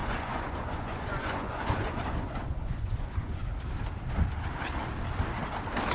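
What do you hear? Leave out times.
Wind buffeting the microphone and water rushing past the hull of a small sailing dinghy under way.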